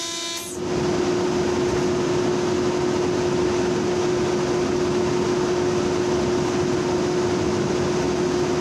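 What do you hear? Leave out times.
Class 37 diesel-electric locomotive 37905 running on the move, a steady engine drone with a constant hum.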